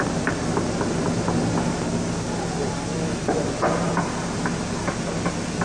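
Scattered light knocks and clicks of someone climbing on a wooden set structure, over a steady low hum.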